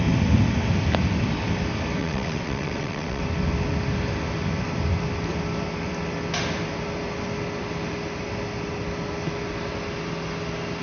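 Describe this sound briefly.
Small workboat's engine running steadily as it tows a barge loaded with silt: a constant hum with a steady mid-pitched tone and a low rumble that swells now and then.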